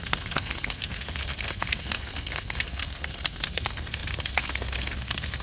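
Fire crackling, with many irregular sharp pops over a steady low rush.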